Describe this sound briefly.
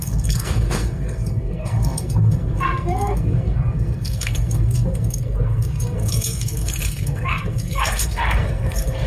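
A kitten mewing in short, small cries a few times, among clicks and rustling from play.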